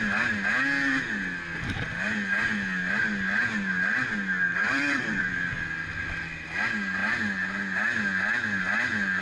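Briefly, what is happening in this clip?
Ski-Doo 600RS race snowmobile's two-stroke engine revving up and down as it is ridden through snow.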